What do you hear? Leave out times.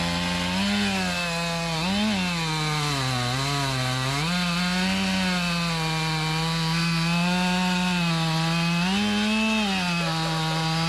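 Stihl MS 500i fuel-injected two-stroke chainsaw with a 36-inch bar running at full throttle, cutting through a large oak trunk. Its engine pitch dips and recovers again and again as the chain loads up in the hardwood.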